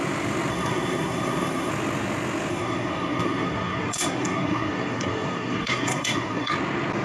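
Kitchen utensils clicking sharply against a nonstick egg pan and a glass dish as fried patties are moved: a double click just under four and a half seconds in, then three quick clicks about half a second apart near the end. A steady low hum runs underneath.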